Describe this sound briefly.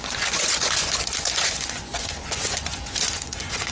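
A plastic zip-top bag crinkling and rustling as seasoned garbanzo bean flour is poured into it from a plastic bowl, in uneven spurts.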